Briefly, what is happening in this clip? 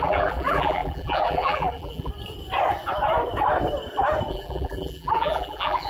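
A pack of beagles baying on a running rabbit, a dense, overlapping string of barks and howls from several hounds.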